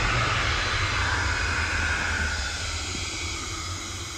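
Sliding snow rushing past: a low rumble with a hiss over it, fading slowly through the second half.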